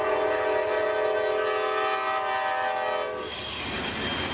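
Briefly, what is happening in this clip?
Horn of a GE Dash 9 diesel locomotive sounding for a grade crossing.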